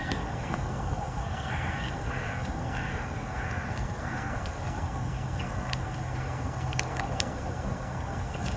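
A bird calling in a series of short, repeated calls through the first half, over a steady low background rumble; a few faint sharp clicks near the end.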